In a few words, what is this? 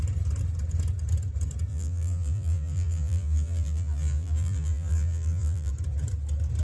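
car engine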